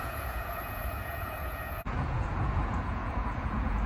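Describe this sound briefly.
Passenger train running away down the track, its rumble carrying a few steady high tones.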